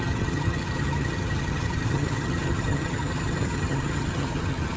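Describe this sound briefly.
Class 37 diesel locomotive's English Electric V12 engine ticking over at rest.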